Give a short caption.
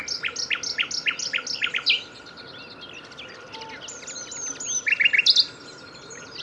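Common nightingale singing: a string of varied phrases, each a quick run of repeated notes, broken by short pauses.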